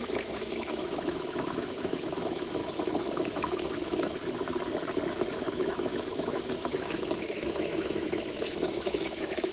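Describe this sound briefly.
Tap water pouring in a steady stream into a plastic spin-mop bucket, splashing onto the soaked mop head as the bucket fills.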